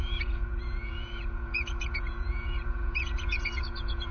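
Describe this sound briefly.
Bald eagles calling.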